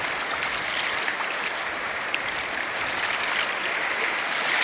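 River water flowing over a stony bed at the bank, a steady rushing.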